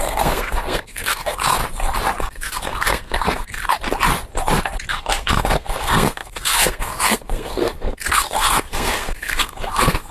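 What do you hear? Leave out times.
Frozen foam ice cubes being bitten and chewed.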